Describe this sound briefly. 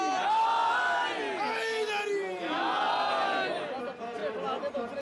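A crowd of men chanting a noha together, led by a man singing into a microphone, in drawn-out rising and falling phrases.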